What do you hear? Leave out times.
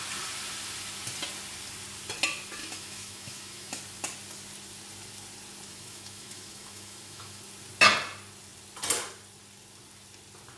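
Marinated chicken sizzling as it is tipped into a hot frying pan without oil.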